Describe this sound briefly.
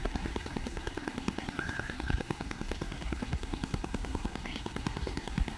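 Rapid, even crackling clatter over a low rumble: water and wind noise on a camera sitting at the sea's surface.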